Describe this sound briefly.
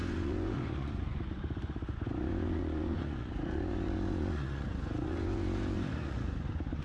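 KTM 350 XC-F single-cylinder four-stroke dirt bike engine under way.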